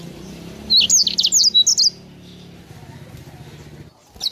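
A sanger (white-rumped seedeater) singing a fast, loud burst of about a dozen quick, sweeping high notes lasting about a second, followed near the end by one short call note.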